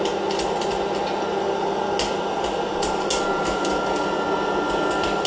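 Hot-air electric popcorn popper's fan blowing steadily, with a handful of sharp pops scattered through it as the kernels start to pop.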